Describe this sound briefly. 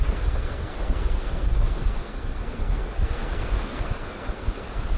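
Rough sea surf washing in and swelling louder and softer by turns, with wind rumbling on the microphone.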